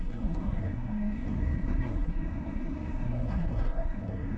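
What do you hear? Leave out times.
Excavator's diesel engine and hydraulics running steadily under load, heard from inside the cab, with a steady whine and a few brief knocks as the bucket digs into rocky, hard-packed dirt.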